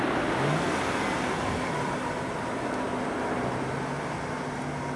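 Jet engine noise of a Boeing 767-400ER on final approach with its landing gear down, slowly fading as the aircraft flies away, mixed with road traffic.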